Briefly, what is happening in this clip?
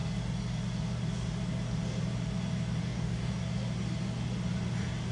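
Electric potter's wheel motor running at steady speed, a low even hum.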